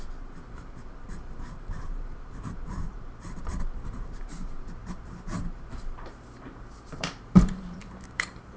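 Pencil sketching on sketchbook paper: soft, irregular scratching strokes. A single sharper click comes about three-quarters of the way through.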